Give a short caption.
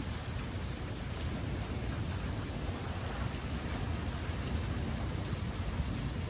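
Steady heavy rain hissing down in a winter thunderstorm.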